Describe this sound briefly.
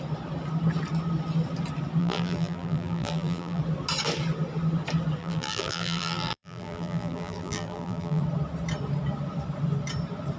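A metal utensil clanking against a large stainless steel pot as noodles are stirred in boiling water, over a steady low hum.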